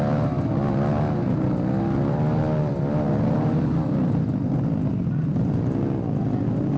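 Dirt bike engines running loud on a trail ride, their pitch rising and falling with the throttle.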